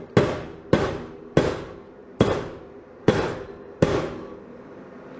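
Light hammer blows on a sheet-steel truck fender backed by a dolly: seven sharp, ringing taps, unevenly spaced, stopping a little past three and a half seconds in. This is hammer-and-dolly work to knock down a high spot so the edges of a butt joint sit flush for tack welding.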